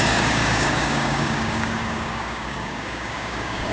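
Road traffic noise on a street, with a motor vehicle's low engine hum that fades over the first couple of seconds.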